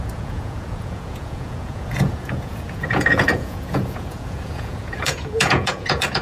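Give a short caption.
Clicks and ratcheting of a cast-zinc Master Lock trailer coupler lock being worked into its locked position.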